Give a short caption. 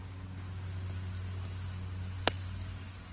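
Battery-powered rotisserie motor humming steadily as it turns the spit, with a few sharp pops from the hardwood fire beneath.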